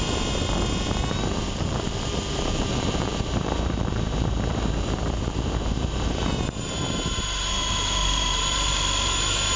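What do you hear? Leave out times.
WLtoys V913 electric RC helicopter in flight, heard from a camera mounted on it: a high motor whine over the rush of the rotor wash, the whine's pitch shifting up and down several times.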